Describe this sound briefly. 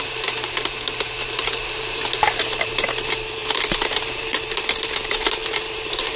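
Playback noise of a worn old film print: dense, irregular clicking and crackle over a steady low hum, with a faint higher whine that comes and goes.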